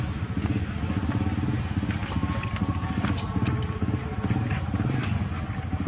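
An engine running steadily nearby, a low rumble with a rapid even pulse, with a few faint clicks over it.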